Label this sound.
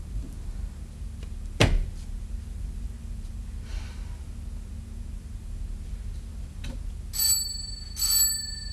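telephone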